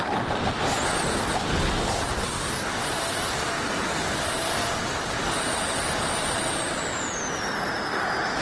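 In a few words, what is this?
wind noise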